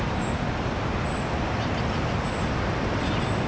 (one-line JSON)
{"title": "Stinson beach birds, CA", "description": "a number of birds calling at a small lagoon behind the beach", "latitude": "37.90", "longitude": "-122.64", "altitude": "5", "timezone": "Europe/Tallinn"}